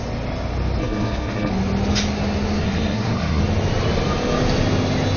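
Volvo B7TL double-decker bus's 7-litre six-cylinder diesel engine running steadily while the bus is under way, heard from inside the saloon. A single sharp knock comes about two seconds in, and a faint high whine rises and falls in the second half.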